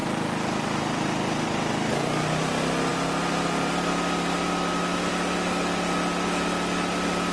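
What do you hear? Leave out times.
Fuji Micro 5200i generator's small engine running steadily.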